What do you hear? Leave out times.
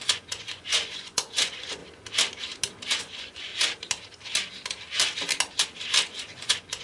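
Small magnetic balls clicking as they snap together one by one.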